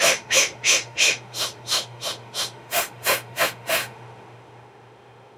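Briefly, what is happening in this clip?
Breath-support exercise from a voice lesson.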